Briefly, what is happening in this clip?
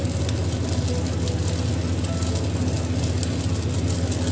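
Fried rice sizzling in a wok over a gas burner: a steady hiss over a low, even hum.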